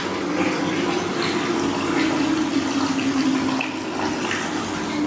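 Water running steadily from a wall tap into a plastic bucket, the stream splashing onto a cloth at the bottom as the bucket fills.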